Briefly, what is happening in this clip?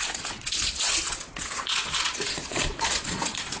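A baseball card pack's foil wrapper crinkling and tearing as it is pulled open by hand.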